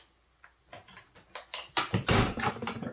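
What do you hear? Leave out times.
Plastic clicks, knocks and scraping from hands prying the stuck plastic top cover off a Proyama chainsaw.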